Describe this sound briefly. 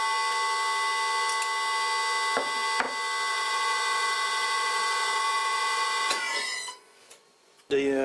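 A VFD-driven electric motor running a lathe through a V-belt, with a steady, loud whine of several tones.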